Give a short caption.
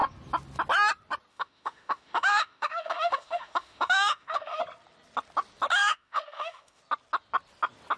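Hen clucking: rapid runs of short clucks.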